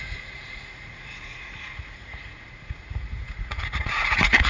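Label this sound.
camera handling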